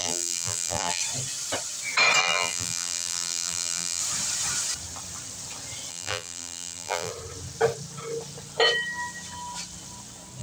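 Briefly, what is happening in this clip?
Chicken feet sizzling in hot oil in a wok while they are stirred and tossed.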